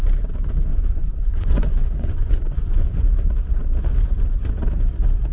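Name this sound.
car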